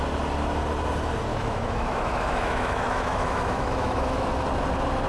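Motorcycle engine running steadily while riding on the road, with steady wind rush on the microphone.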